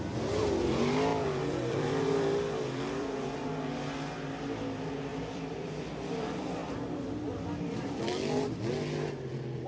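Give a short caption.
Dirt late model race car engine at racing speed on a qualifying lap, its pitch rising and falling as the car goes down the straights and backs off into the turns.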